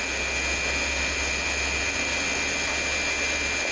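Steady electrical mains hum with even hiss and a faint high whine: the recording's background noise, with no other sound on top.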